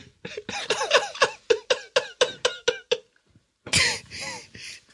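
A person laughing in a quick run of short bursts for about three seconds, then, after a short gap, a cough about three and a half seconds in.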